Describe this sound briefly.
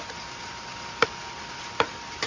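Chef's knife slicing a tomato.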